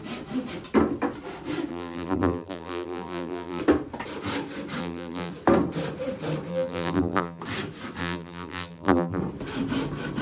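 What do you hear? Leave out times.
Hand saw cutting through a dead tree limb braced on a wooden table, with repeated back-and-forth strokes.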